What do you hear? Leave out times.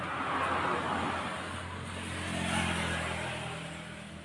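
Motor vehicle engines running, their sound swelling and fading several times.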